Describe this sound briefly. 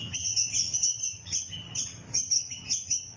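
Bulbul fledgling calling almost without pause in rapid, short, high chirps while being hand-fed fruit: the begging calls of a young bird. A steady low hum runs underneath.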